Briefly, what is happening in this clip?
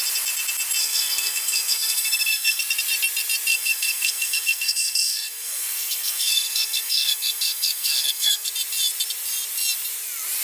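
Corded handheld power tool running and working into carved wood, with a steady motor whine over a coarse, hissing grind.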